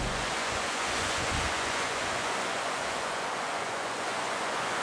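Sea surf washing steadily, an even rushing that swells slightly near the end.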